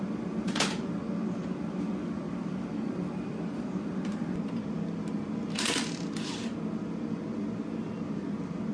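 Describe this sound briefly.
Steady mechanical hum throughout, with a few single sharp metal knocks from tools on a tractor's clutch and flywheel.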